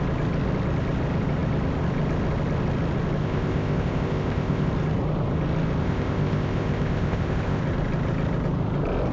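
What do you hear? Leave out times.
Motorcycle engine and wind rush while riding, a steady drone for most of the stretch.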